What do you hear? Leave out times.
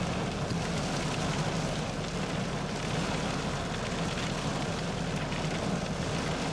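Heavy wind-driven thunderstorm rain beating steadily on a car's roof and windows, heard from inside the car as a dense, even hiss.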